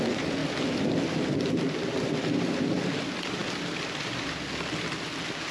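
Steady rain falling in a thunderstorm, with thunder rumbling low through the first half that then dies away, and one sharp tap of a drop about three and a half seconds in.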